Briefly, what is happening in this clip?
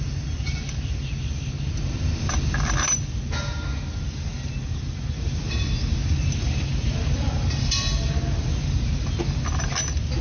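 A few sharp clinks and knocks as steel bolts, nuts and a PVC flange are handled and fitted onto a PVC ball valve.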